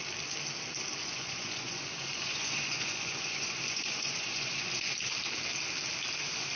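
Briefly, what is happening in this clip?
Potato-and-semolina fingers deep-frying in hot coconut oil in a frying pan on high flame: a steady sizzling hiss with scattered crackles and pops, starting as the first piece goes in and growing a little louder as more are added.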